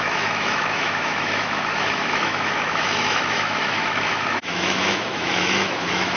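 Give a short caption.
Diesel lorry engine running hard under load. After a sudden cut, a Nissan truck's engine revs up and down as it strains to drive out of loose dirt, with people's voices around it.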